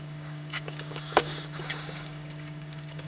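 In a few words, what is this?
spray can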